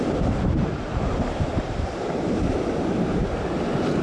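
Ocean swell washing and foaming against a rock ledge, with wind buffeting the microphone.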